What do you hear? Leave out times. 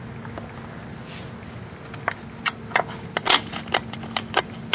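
5.56 cartridges being thumbed one at a time into a plastic Zastava rifle magazine.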